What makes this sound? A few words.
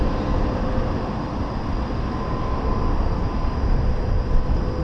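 passenger train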